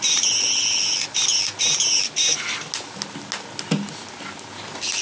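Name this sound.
3D pen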